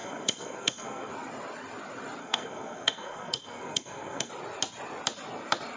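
A hand tool striking wood in a steady run of sharp knocks, about two a second, with a pause of a second and a half about half a second in.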